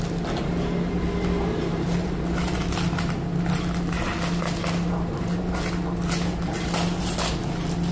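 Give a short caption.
Plastic mailer bag and plastic wrapping crinkling and crackling in irregular snaps as a parcel is cut open with scissors and unwrapped, over a steady low hum.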